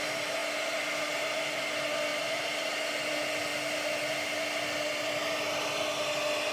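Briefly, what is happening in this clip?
CNC router spindle running at high speed while its carving bit cuts a relief pattern into a wooden board: a steady, high machine whine over the cutting noise.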